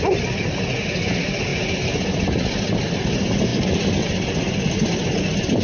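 A steady low engine hum under an even background hiss.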